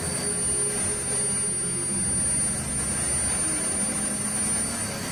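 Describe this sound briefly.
Small gas-turbine engine of a radio-controlled model jet running steadily, with a high, even whine.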